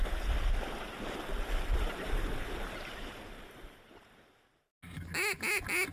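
A noisy rushing sound that fades out over about four seconds, then after a brief silence a rapid string of loud duck quacks, about four a second, starting about four and a half seconds in.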